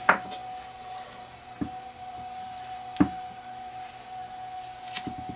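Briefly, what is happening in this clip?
Hands handling a roll of electrical tape and two AA nickel-metal-hydride cells on a wooden bench.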